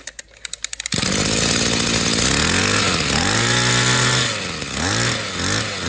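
Hitachi 23cc two-stroke brush cutter engine running. It drops away for about a second at first, then picks up and is revved repeatedly, each blip of the throttle a rising then falling whine, coming faster near the end.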